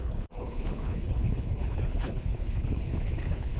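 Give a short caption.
Wind rushing over the microphone of a mountain bike riding downhill on a dirt trail, with tyre rumble and scattered clicks and rattles from the bike.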